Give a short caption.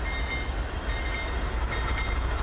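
Norfolk Southern diesel locomotives rolling slowly past close by, engines rumbling deep and steady with wheel and rail clatter.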